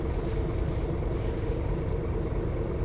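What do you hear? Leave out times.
Steady drone of a heavy goods vehicle's diesel engine and road noise heard from inside the cab as the truck moves slowly through town.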